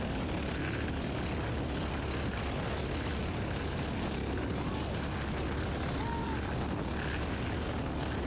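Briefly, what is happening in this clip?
A small outrigger racing boat running flat out at steady speed: its engine drones under heavy wind buffeting on the microphone and the rush of spray off the hull.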